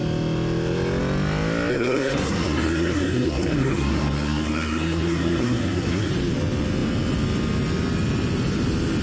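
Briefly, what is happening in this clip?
Honda VFR V4 motorcycle engine accelerating hard.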